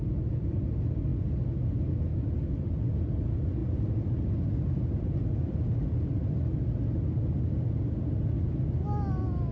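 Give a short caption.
Jet airliner's engines at takeoff power, heard inside the cabin as a loud, steady, deep rumble during the takeoff run and lift-off.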